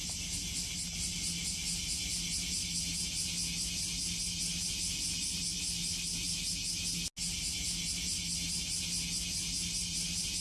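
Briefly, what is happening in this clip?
Cicadas buzzing steadily, a high-pitched drone over a faint low hum.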